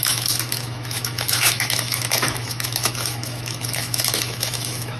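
Foil wrapper of a trading-card pack crinkling and crackling in hand as the cards are worked out of it, with small irregular clicks and rustles of the cards.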